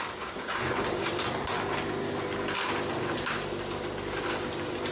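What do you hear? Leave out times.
Thick tomato sauce simmering in a pan, popping with scattered irregular plops.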